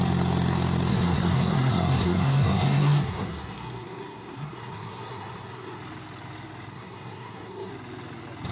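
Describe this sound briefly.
John Deere tractor's diesel engine under load, hauling a loaded trailer up a steep dirt track. It revs up sharply and runs hard.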